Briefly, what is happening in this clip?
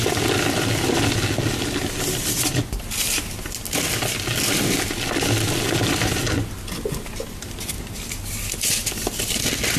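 Hands crushing and crumbling dry chalky blocks and loose powder, the soft fizzing crumble called a "foamy sizzle".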